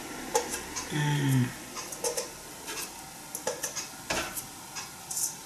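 Scattered light taps and knocks of hands setting soft dough balls into a stainless-steel mixing bowl, with a short vocal sound about a second in.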